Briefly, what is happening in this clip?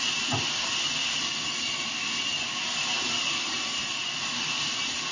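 A vertical band saw cutting rain tree wood, a steady high hiss that runs without a break. There are a few light knocks as the pieces are handled.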